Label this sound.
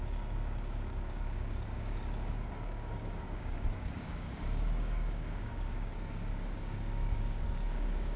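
truck engine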